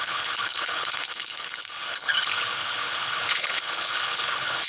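Irregular metallic scrapes and clinks as a stainless steel pot is scraped out, emptying a thick white sauce onto a pie in a glass baking dish.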